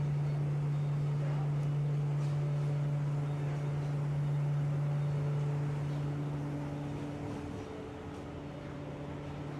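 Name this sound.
factory machinery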